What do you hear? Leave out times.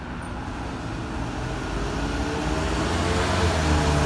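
Road traffic: a car drives past and a city bus runs with a low engine rumble. Just before this, an elevated subway train is heard crossing overhead.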